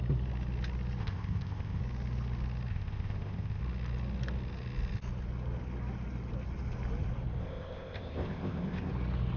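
Charter boat's engine running steadily at idle, a low even hum, with a few faint clicks.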